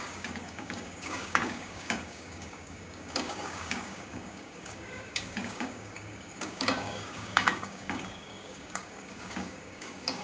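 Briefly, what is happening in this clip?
A ladle stirring thick curry in an aluminium pot, scraping and knocking against the metal sides in irregular clinks, over a faint steady background.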